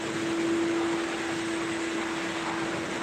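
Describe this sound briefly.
A motor running steadily: a constant hum with one clear steady tone over an even hiss.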